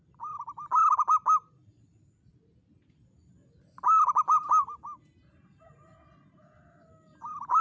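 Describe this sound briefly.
Zebra dove (perkutut) cooing.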